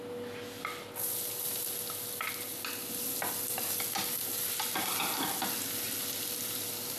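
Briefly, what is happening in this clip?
Minced garlic sizzling in hot oil in a nonstick frying pan, stirred with a wooden spatula that clicks and scrapes against the pan.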